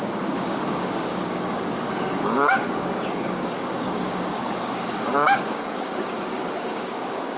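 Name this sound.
goose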